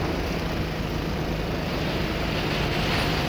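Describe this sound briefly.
Sodi RT8 rental kart's engine running at racing speed, mixed with heavy wind noise on the onboard camera's microphone.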